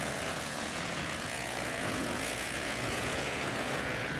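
Motocross dirt-bike engines running at race pace, a steady buzz of several bikes whose pitch rises and falls with the throttle.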